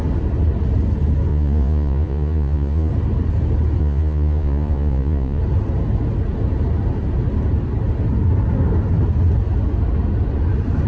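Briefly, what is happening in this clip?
Steady low rumble of road and tyre noise heard inside a car cruising on a highway.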